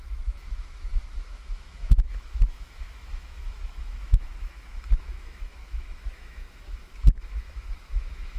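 Low, uneven rumble of handling noise on a handheld camera's microphone, with irregular bumps and knocks, over a faint steady rush of water running over rock.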